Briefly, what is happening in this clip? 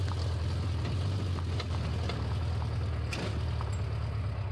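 Engine of a small off-road vehicle running steadily as it drives over rough ground, heard from the seat, with a couple of sharp knocks from bumps.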